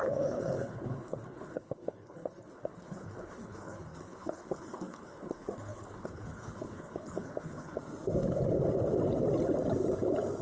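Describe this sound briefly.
Underwater recording.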